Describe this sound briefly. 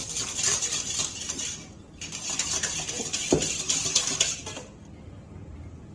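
Wire balloon whisk beating oil into a dark liquid sauce in a stainless steel mixing bowl.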